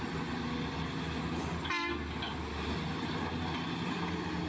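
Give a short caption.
Hydraulic excavator diesel engines running steadily as they dig and load soil into dump trucks.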